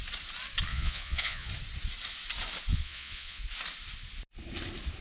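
Dry wheat stalks rustling and crackling as they are harvested by hand, with many short snaps and crackles. The sound drops out briefly about four and a half seconds in.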